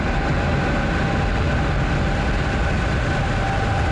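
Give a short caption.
Falcon 9's nine Merlin engines at liftoff, a steady deep rumble as the rocket climbs off the pad.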